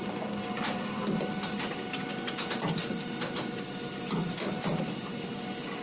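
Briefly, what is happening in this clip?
Irregular light clicks and knocks from brick and hand-tool work on a building site.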